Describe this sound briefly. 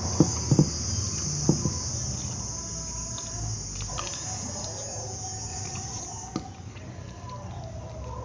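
A metal spoon and fork clink against a ceramic plate while eating, a few scattered sharp clinks.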